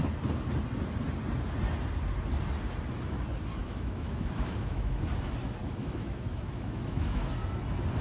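Freight train of autorack cars rolling past at close range: a continuous rumble of steel wheels on the rails.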